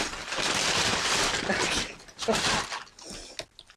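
Crinkling and rustling of plastic wrapping and paper packing as a bagged item is pulled out of a cardboard box, dense at first, then quieter with a few sharp crackles. A short vocal sound comes about halfway through.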